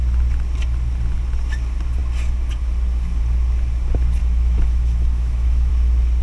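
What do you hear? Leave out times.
Boat engine running steadily, a low drone, with a few light clicks and knocks scattered through it.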